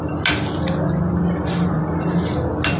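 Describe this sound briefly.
A metal spoon stirring chopped vegetables and mashed potato in a glass bowl, with five sharp clinks of the spoon against the glass.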